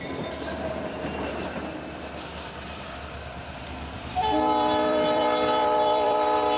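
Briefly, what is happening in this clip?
Diesel freight locomotive horns sounding long blasts for grade crossings.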